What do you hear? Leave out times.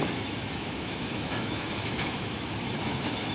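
Freight train of flat wagons loaded with steel coils rolling past, wheels rumbling and clattering on the rails.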